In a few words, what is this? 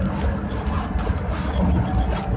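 background noise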